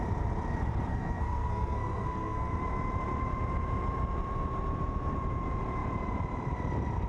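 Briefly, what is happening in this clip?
Onboard sound of a Sodikart go-kart's engine at speed, its note rising and falling with the revs as the kart runs through the corners.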